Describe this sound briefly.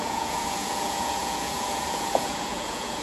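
Metal lathe running steadily, a low machine hum with a few sharp knocks of metal on metal.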